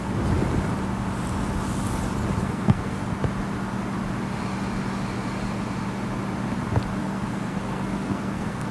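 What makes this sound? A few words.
background noise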